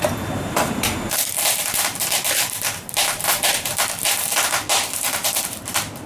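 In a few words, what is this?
charcoal fire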